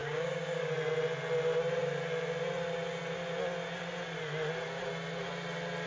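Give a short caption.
FPV quadcopter's brushless motors and propellers whining, the pitch rising and falling with throttle.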